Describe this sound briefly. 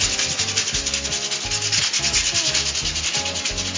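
Walnut slingshot frame being hand-sanded with fine sandpaper: rapid back-and-forth rasping strokes in long runs, broken by several short pauses.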